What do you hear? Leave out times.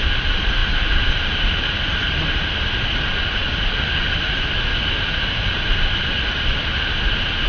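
A steady, unbroken drone of insects at two pitches, with low wind rumble on the microphone underneath.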